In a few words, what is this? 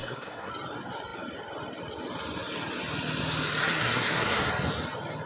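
motorcycle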